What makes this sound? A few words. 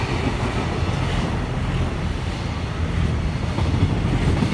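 freight train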